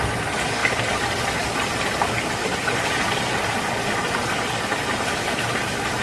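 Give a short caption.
Water pouring from a sheer waterfall spout into a swimming pool.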